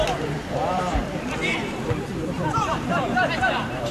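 Men's voices calling out on a football pitch, fainter than the commentary, over light outdoor background noise.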